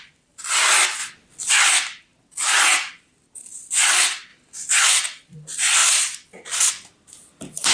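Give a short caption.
Dry green floral foam being scored with a blade.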